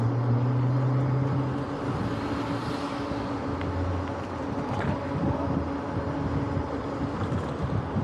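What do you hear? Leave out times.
Wind and road noise from a fast-moving electric bike, with cars passing close by in the neighbouring lane.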